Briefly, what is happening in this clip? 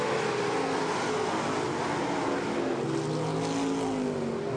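Dirt-track super stock race cars running hard around the oval, several engines at once, their pitch rising and falling as the cars come through the turns and pass.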